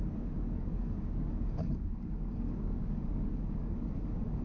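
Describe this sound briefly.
Steady road and tyre noise of a car at highway speed, heard from inside the cabin as a low rumble.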